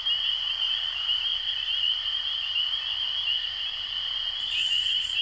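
Night chorus of calling frogs and insects: a continuous high, fast-pulsing trill over a light hiss, with a brief rustle near the end.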